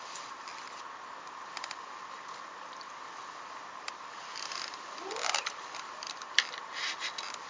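Light, scattered clicks and ticks of fishing tackle being handled as a long float rod is lifted and worked, getting busier in the second half.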